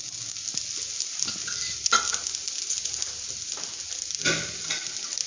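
Rice and urad dal batter pancake frying in oil on a tawa: a steady crackling sizzle, with a couple of brief knocks about two and four and a half seconds in.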